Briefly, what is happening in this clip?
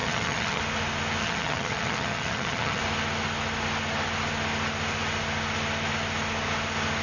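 Perkins diesel generator set running steadily at constant speed, an even low engine hum with no change in pitch.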